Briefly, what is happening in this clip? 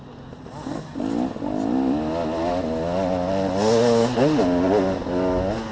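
Dirt bike engine heard from on board as it is ridden hard.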